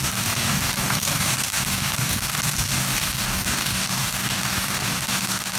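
Stir-fried rice vermicelli with chicken and vegetables sizzling in a frying pan, with scattered small crackles and pops over a steady low hum; the dish is fully cooked.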